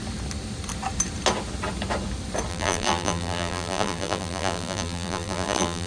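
Metal round multi-pin aviation connector being pushed into its panel socket and its locking ring twisted tight: a series of sharp metallic clicks and light rattles, loudest about halfway through and again near the end.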